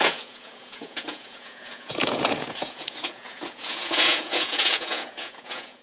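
Small metal and plastic sewing-machine accessories tipped out of their packet and clattering onto a tabletop, with packaging rustling. A sharp clack comes just after the start, then bouts of clinking and rubbing about two and four seconds in.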